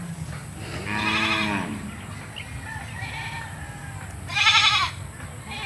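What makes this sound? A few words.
goat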